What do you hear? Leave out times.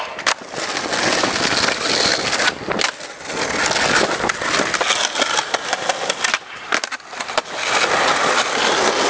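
Skateboard wheels rolling over rough asphalt and concrete, with sharp clacks of the board popping and landing. The rolling stops and starts abruptly several times.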